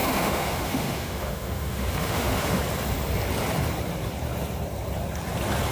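Small sea waves washing over a rocky shore, with wind buffeting the microphone as a steady low rumble. A single light knock sounds about a third of half a second in.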